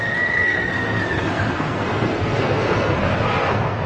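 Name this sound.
jet airliner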